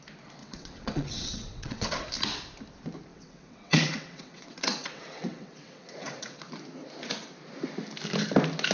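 Packing tape being torn and peeled off a plastic basket crate, with rustling and sharp knocks of the hard plastic crate and its lid. The loudest knock comes a little under halfway through, and another clatter comes near the end as the lattice lid is opened.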